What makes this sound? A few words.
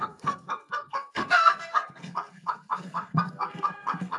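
chicken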